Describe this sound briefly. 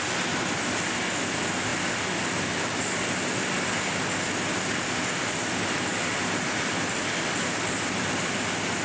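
Supercharged 572 cubic inch big-block V8 (gear-driven ProCharger F3-131 blowing through a carburettor) running loud and steady on an engine dyno, with the cell's fans running.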